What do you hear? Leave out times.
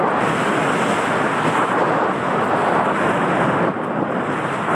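Wind rushing over a helmet-mounted camera's microphone as a mountain bike rides along a dirt trail: a loud, steady rushing noise with the tyres running on dirt.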